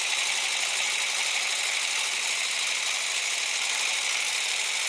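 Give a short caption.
PM Research No. 7 model steam engine running on steam from a copper boiler, a steady, even hiss.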